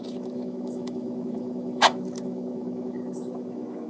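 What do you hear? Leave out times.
A fork working through a soft, syrupy cinnamon roll on a ceramic plate.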